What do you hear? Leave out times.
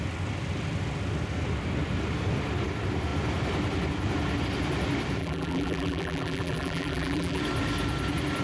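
Adelaide 2000 class 'Jumbo' diesel railcar set running past, with a steady engine rumble and wheel noise on the track.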